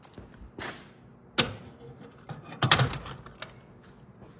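Metal clacks and clinks as a rack of T-handle Allen wrenches, on a welded steel angle-iron bracket, is hung on the side of a steel toolbox. One sharp knock comes about one and a half seconds in, and a short burst of clatter follows about three seconds in.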